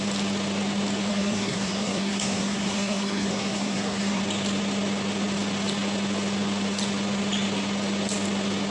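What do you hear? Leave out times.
A steady low appliance hum with an even hiss, under faint scattered clicks and mouth sounds of someone chewing food and picking it up by hand.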